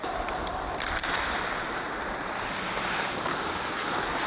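Ice hockey skate blades scraping and carving on the ice with rushing wind noise on a body-worn camera's microphone while skating, broken by a couple of sharp clicks about a second in.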